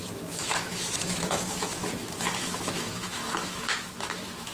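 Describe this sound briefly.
Paper and sticker sheets being handled: light rustling with scattered small clicks and crackles, over a faint steady low hum.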